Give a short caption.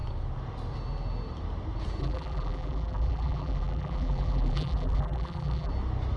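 A Euro 6 Alexander Dennis Enviro500 MMC double-decker bus heard from inside the cabin while on the move: the Cummins L9 diesel engine and ZF automatic gearbox give a steady low rumble.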